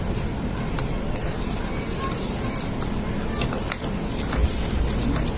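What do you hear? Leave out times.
A small wire whisk scraping and clicking against a metal bowl while stirring hung curd and powdered sugar together into a thick shrikhand base.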